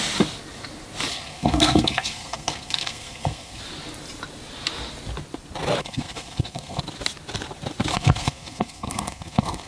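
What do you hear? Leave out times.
Packaging being handled.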